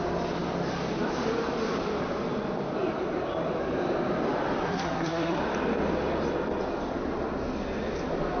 Valvasorjeva ulica, Maribor, Slovenia - empty space
opening of an art exhibition, walk through huge open empty space with few wall barriers